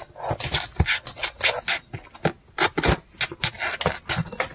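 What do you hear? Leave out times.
Kittens batting and biting plastic coin flips and clear acrylic coin stands: irregular light plastic clicks, taps and scratchy rustles, with a few sharper clacks scattered through.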